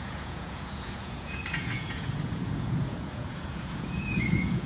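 Crickets' steady high-pitched chorus, with a few short chirps and a faint low rumble that swells twice.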